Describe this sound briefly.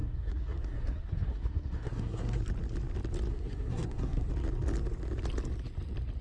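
Bicycle riding over a bumpy dirt trail at about 10 mph, giving a steady low rumble of tyres and wind on the microphone. Frequent sharp clicks and rattles come as the bike jolts over the rough ground.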